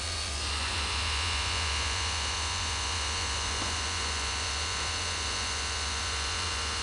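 Electric back massager running with a faint, steady low hum and buzz.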